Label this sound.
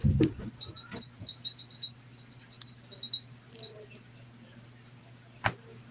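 clicks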